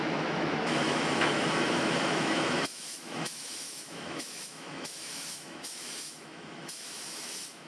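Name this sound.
spray gun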